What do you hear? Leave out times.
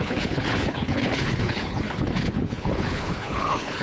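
MEMU passenger train running along the track, heard from an open coach door: a steady heavy rumble from the wheels and coaches, with irregular clicks and clatter from the wheels on the rails.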